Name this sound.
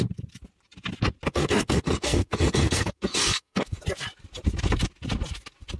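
floorboard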